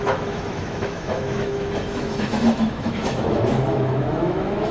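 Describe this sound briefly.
Farakka Express coaches rolling out of Lucknow station, heard from an open coach door: a steady rumble of wheels on rail with sharp clacks as they cross joints and points.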